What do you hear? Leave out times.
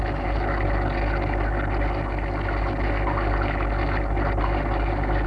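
A dense, steady, engine-like drone of musique concrète, many held tones layered over a deep rumble, slowly growing louder.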